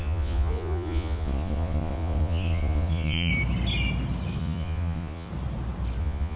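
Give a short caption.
Outdoor ambience: a few short, faint bird chirps scattered over a steady low background rumble.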